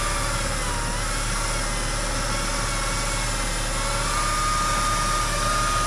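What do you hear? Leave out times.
Engine of a working machine running steadily, with a whining tone that wavers up and down in pitch.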